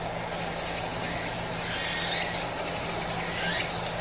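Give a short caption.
Brown tabby kitten meowing.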